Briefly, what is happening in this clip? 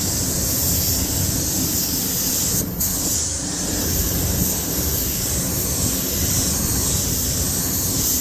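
Compressed-air spray gun hissing steadily as paint is sprayed.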